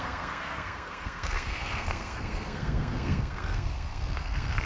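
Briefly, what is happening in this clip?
Riding noise from a point-of-view mountain bike camera.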